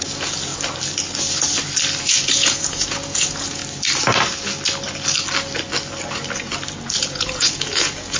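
Mouth-full chewing and a braised pig trotter being torn apart by gloved hands: a string of short clicks and crackles, loudest in a cluster about halfway through.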